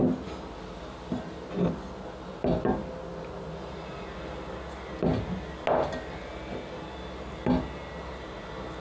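Heavy enamelled cast-iron cookware being handled and set down on a wooden tabletop: a string of separate knocks and clunks, one about five and a half seconds in with a short metallic ring.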